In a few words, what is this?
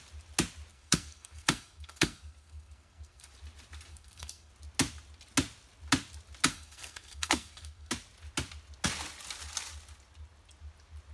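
nipa fruit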